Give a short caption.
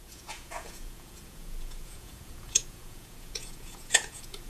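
A metal palette knife mixing oil paint on a palette: scattered sharp clicks and short scrapes as the blade taps and drags through the paint, over a faint low hum.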